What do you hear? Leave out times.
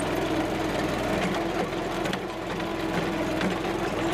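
Walk-behind chain trencher's small gasoline engine running steadily.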